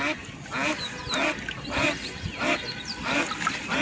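Ducks quacking in a steady series of short calls, roughly two a second.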